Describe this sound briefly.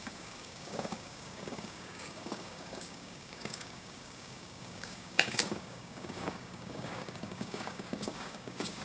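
Steady light hiss of snow coming down outdoors.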